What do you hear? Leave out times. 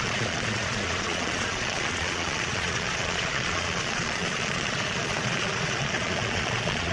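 Water running steadily through a concrete irrigation channel and spilling over a small step, a constant rushing.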